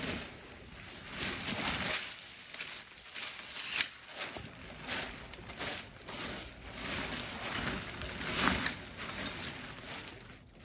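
Nylon tent fabric rustling and its pole frame rattling as the tent is pulled up and spread open on a plastic tarp, in irregular bursts, with a sharp click about three and a half seconds in.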